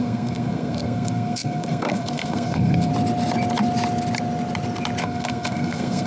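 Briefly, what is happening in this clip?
Rustling and scattered clicks of paper, cardboard tube and duct tape being handled and taped. A steady hum runs underneath.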